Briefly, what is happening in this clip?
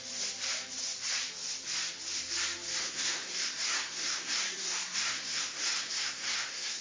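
Long-handled stiff-bristled brush scrubbing a wet, shampoo-foamed carpet pile in fast, even back-and-forth strokes, a loud rhythmic scratchy swishing.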